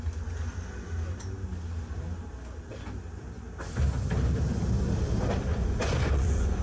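Kintetsu train standing at a station as its sliding doors open: the noise rises suddenly about three and a half seconds in, and a short sharp air hiss follows about two seconds later, over a steady low rumble.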